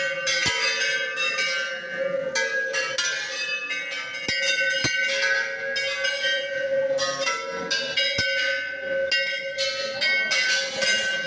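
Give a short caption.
Hanging metal temple bells struck by hand again and again, many strikes overlapping over a steady ringing hum.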